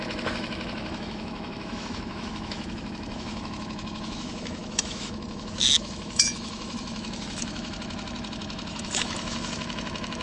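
Small outboard motor on a one-person skiff running steadily at slow trolling speed. A few short clicks from the fishing rod and reel being handled come about halfway through and near the end.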